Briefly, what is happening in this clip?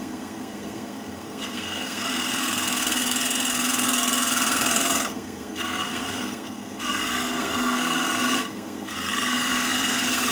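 Wood lathe running with a steady hum while a detail gouge cuts a spinning maple blank.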